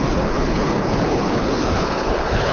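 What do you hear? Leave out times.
Small waves breaking and washing up a sandy beach.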